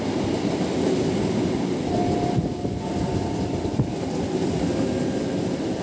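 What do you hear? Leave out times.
Electric commuter train (KRL) rolling slowly past along the platform: a steady rumble of wheels and running gear on the rails.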